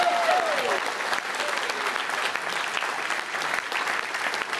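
Audience applauding, many hands clapping at once, with a voice heard briefly over it at the start.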